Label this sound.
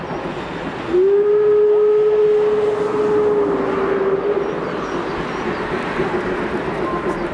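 steam whistle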